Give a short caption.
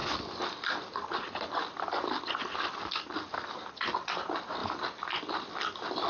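Chewing and wet mouth clicks of a person eating spicy beef and chicken intestines with rice by hand, a quick irregular run of smacks and squelches.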